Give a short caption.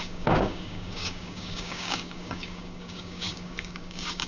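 A fork cutting into a fried tomato slice on a paper plate: light scrapes and small clicks.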